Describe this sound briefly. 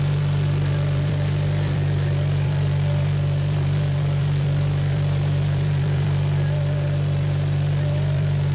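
Engine of a 520-SC Snow Chucker running at a steady, even speed while the machine drives along, heard from on board just behind its upright exhaust stack.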